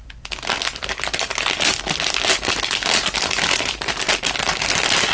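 Clear plastic packaging bag crinkling and crackling as a soft foam bagel squishy is worked out of it by hand, a dense run of crackles starting about half a second in.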